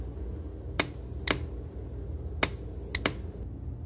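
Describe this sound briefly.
Opened 5V DPDT electromechanical relay switching on and off.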